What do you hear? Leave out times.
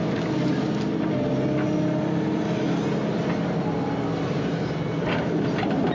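Volvo 140 excavator's diesel engine running steadily under load, heard from the cab, with scattered clanks, knocks and cracks as the bucket and thumb grab and push brush and small trees.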